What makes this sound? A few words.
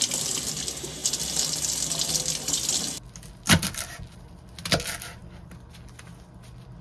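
water tap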